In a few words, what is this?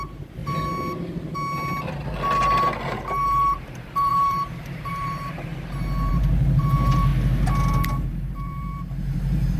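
truck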